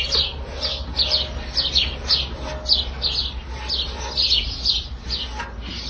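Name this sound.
bird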